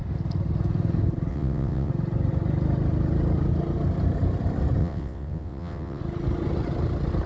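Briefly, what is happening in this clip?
Motorcycle engine running as it carries riders along a dirt road.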